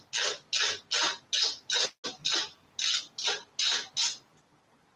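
A run of about a dozen light mechanical clicks, roughly three a second, from a hand tool working screws on a mountain bike's chain-guide mount. The clicks stop about four seconds in.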